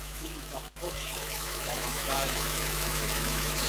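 A pause between spoken phrases: steady hiss and low electrical hum from the microphone and sound system, with a momentary dropout just before a second in.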